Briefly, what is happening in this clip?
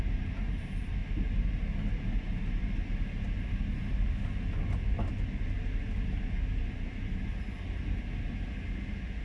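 Steady low engine rumble and road noise heard from inside a vehicle's cab as it drives slowly down a rough dirt logging road.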